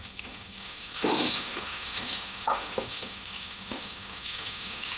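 Sliced onions sizzling in hot oil and cumin seeds in a kadhai, the sizzle swelling about a second in as the onions hit the oil. A few sharp clicks of a spatula stirring against the pan.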